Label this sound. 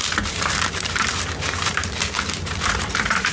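gym chalk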